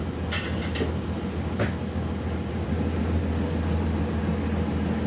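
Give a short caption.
Houseboat engine running steadily under way, a loud, even low drone heard from inside the boat's wooden cabin.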